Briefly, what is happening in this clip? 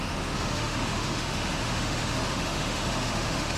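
1980 Toyota Land Cruiser's 2F 4.2-litre inline-six petrol engine idling steadily, heard up close from the open engine bay as it warms up after a cold start.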